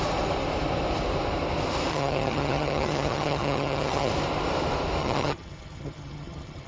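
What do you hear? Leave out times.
Hurricane-force wind and heavy rain blowing as a loud, steady rush.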